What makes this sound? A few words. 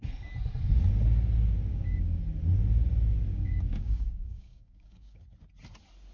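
car engine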